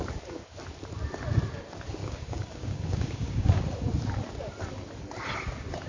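Street ambience while walking: low, irregular thuds of footsteps and phone handling, with faint voices of people nearby.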